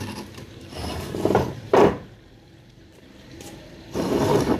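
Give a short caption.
Bouts of scraping and rattling handling noise, four in all.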